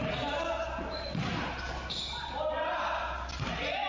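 A basketball being dribbled on a hard court under a metal roof, with players calling out to each other. A sharp thud of the ball about one and a half seconds in is the loudest sound.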